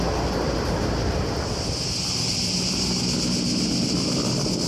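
Cicadas buzzing in a steady high drone that swells about two seconds in, over a low rumble of wind on the microphone.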